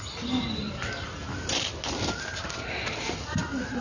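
A seedless orange being cut in half with a knife: a short wet, rustling slice a little before the middle, a weaker one after it, and a sharp knock near the end. Small birds chirp in the background.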